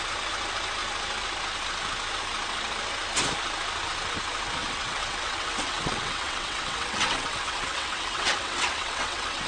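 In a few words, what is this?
engine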